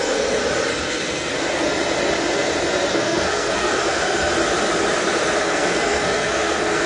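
Handheld hair dryer running steadily, blowing air over a freshly bathed dog's still-wet coat.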